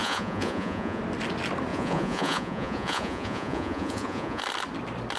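A series of about five short, sharp clicking bursts, the loudest about two seconds in, over a low steady hum.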